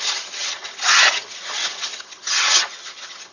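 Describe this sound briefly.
Edge of a Plotnik No. 2 carpenter's axe slicing through a sheet of glossy catalogue paper: three short swishing cuts with paper rustling between them. It is a paper-slicing test of the edge after rope cutting; the edge has dulled only slightly.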